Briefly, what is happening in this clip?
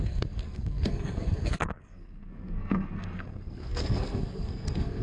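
Choppy whitecap waves slapping and splashing against the bow of a Peinert X25 racing shell, with wind buffeting the microphone.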